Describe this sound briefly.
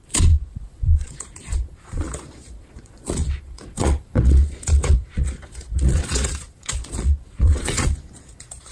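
Sticky glitter slime squished, kneaded and pulled by hand, giving a string of irregular wet crackles, pops and squelches.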